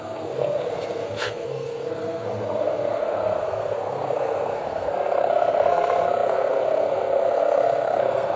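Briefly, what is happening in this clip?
Kite hummer (sendaren) on a 4-metre kite droning in the wind.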